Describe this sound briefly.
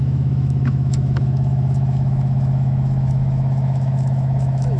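Boat motor running steadily with an even low hum, with a few faint ticks and taps over it.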